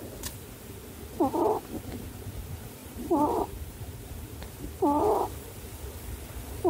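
A sleeping ferret snoring: short, pitched snores, one about every two seconds, four in all.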